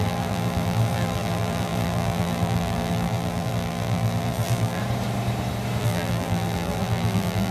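Honda Biz 125's air-cooled single-cylinder four-stroke engine idling steadily, a low even hum with a rough pulsing underneath.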